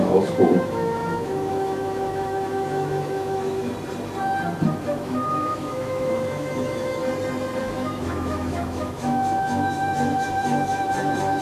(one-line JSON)
{"title": "die schänke - die schänke, essen-frohnhausen", "date": "2010-05-10 23:20:00", "description": "die schänke, essen-frohnhausen", "latitude": "51.45", "longitude": "6.97", "altitude": "97", "timezone": "Europe/Berlin"}